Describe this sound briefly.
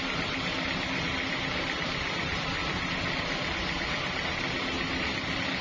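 Band sawmill blade sawing lengthwise through a thick acacia log, with its motor driving the blade: a steady high whine over a dense hiss.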